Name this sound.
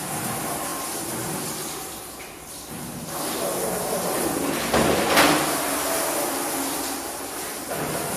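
hose water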